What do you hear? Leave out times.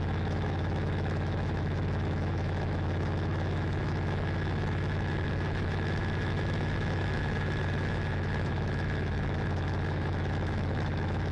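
Car engine and road noise while driving, a loud steady drone.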